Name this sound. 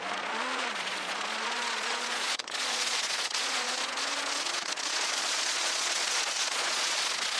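car engine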